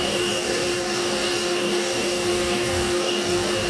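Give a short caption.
Table saw running with a 10-inch 40-tooth carbide general-purpose blade ripping two-inch-thick oak: a steady motor hum under the whine and hiss of the blade in the wood.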